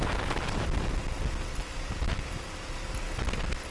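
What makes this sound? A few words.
wind noise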